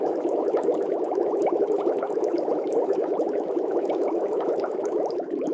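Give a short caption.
Aquarium water bubbling steadily, a dense, even crackle of small bubbles.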